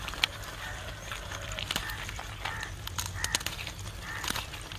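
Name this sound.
crow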